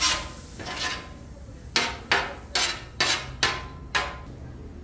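Metal spatulas scraping and clanking on a flat-top griddle as food is pushed aside: a string of short strokes, several in quick succession from about two seconds in.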